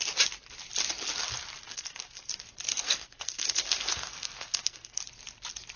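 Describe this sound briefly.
Foil trading-card pack wrappers crinkling and tearing as packs are ripped open, with cards handled in between. The crinkling comes in repeated bursts.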